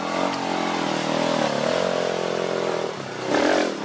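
Two-stroke dirt bike engines revving as they are throttled over rocks, the pitch rising and falling with each blip of the throttle. There is a sharp, louder rev about three and a half seconds in.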